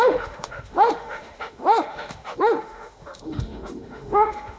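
Dog barking repeatedly, about one bark a little under every second, each bark rising and falling in pitch; the last couple of barks are weaker.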